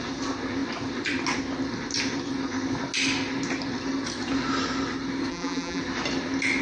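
Close-up eating sounds of fufu and egusi soup eaten by hand: wet squishes and mouth smacks of chewing, with a few short sharp clicks, the loudest about three seconds in, over a steady low hum.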